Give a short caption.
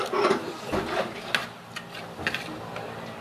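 A spoon and fork clicking against a plate while eating.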